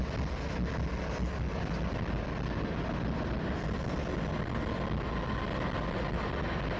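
Several diesel-electric locomotives rolling slowly past at close range, their engines running with a steady deep rumble over the sound of steel wheels on the rails.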